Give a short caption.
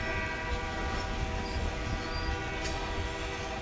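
Covered hopper cars of a freight grain train rolling past close by: a steady low rumble of wheels on rail with scattered clicks and clanks.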